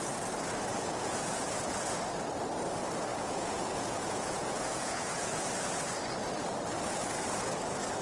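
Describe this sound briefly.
Ultralight flying boat's engine and propeller running steadily in level flight, mixed with wind rushing past, as one loud, unbroken noise.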